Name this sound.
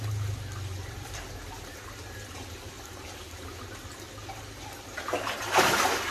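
finch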